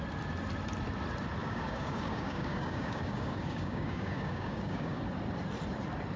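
Steady low rumble of river boats and city traffic, with no distinct events.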